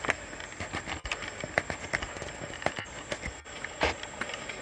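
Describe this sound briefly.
Macaque biting and chewing a crunchy green vegetable.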